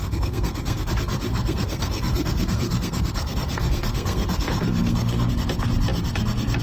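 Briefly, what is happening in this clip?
Mahogany coloured pencil shading on drawing paper: a faint, steady scratching of quick, even back-and-forth strokes.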